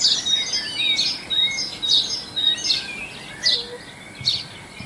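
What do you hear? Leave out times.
Small garden songbirds chirping and twittering, faint.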